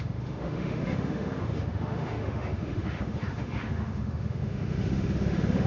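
A small motorbike engine running at low speed close by, growing louder near the end as it comes nearer, over faint market chatter.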